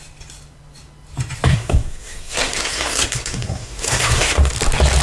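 Clear plastic bag crinkling and rustling as a bagged sprue of plastic model-kit parts is handled, starting about one and a half seconds in, with a few soft knocks mixed in.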